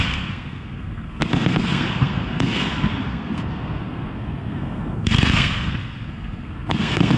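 Fireworks display firing volleys: a bang at the start, a quick run of three sharp cracks near one and a half seconds in, a single crack a second later, another bang about five seconds in and three more quick cracks near the end, each followed by a fading rumble.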